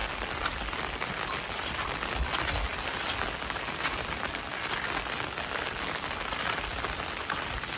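Steady rain falling, with many separate drops striking a nearby surface.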